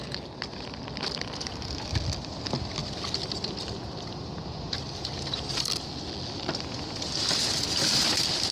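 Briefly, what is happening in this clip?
Dry leaves and twigs crackling and rustling as someone moves through brush.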